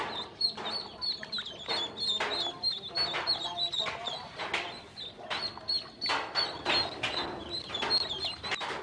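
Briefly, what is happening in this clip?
A group of yellow ducklings peeping continuously in short high chirps.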